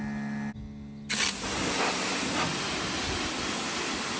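Greenworks Pro 3000 psi electric pressure washer: a steady pitched hum cuts out just under half a second in, then about a second and a half in the trigger is pulled and a loud, steady high-pressure water spray starts through a 15-degree nozzle tip.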